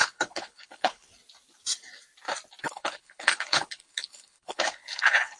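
A 1-inch ETQ tourniquet's strap and buckle being cinched tight by hand, heard as a string of short, irregular scrapes and clicks. Each pull raises the pressure under the band.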